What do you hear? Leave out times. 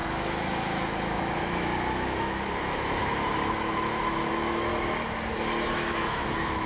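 Rental go-kart engine heard from onboard while lapping at speed, its pitch rising and falling as the kart speeds up and slows for the corners.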